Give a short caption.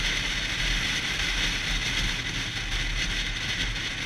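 Yamaha YZF-R6 sport bike on the move, its inline-four engine running under way with steady wind rush over the camera.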